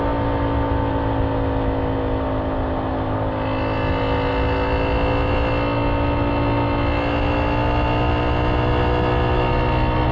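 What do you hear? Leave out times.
Honda C70's single-cylinder four-stroke engine running through a banana-style aftermarket exhaust as the motorcycle cruises.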